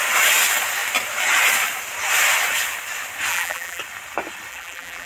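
Freshly added water sizzling in the hot oil of a pan of frying potatoes and vegetables, swelling in several waves as a spatula stirs it, with a few light taps of the spatula on the pan. The sizzle settles to a quieter, steady hiss for the last couple of seconds.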